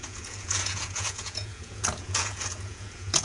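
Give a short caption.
Fried dahi vada fritters being dropped one at a time into a bowl of lukewarm salted water: a few soft plops and patters, with about three sharper taps.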